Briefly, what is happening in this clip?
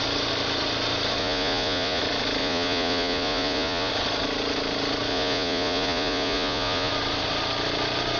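A vehicle's engine running steadily while it drives along a rough dirt road, with road noise and small rattles throughout.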